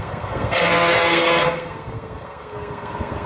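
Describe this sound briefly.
A heavy engine's low steady rumble with a faint wavering whine.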